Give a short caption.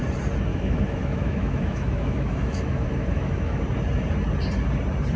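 Steady low rumble of a moving passenger train heard from inside the carriage.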